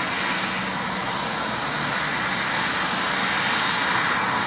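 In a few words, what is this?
jet engine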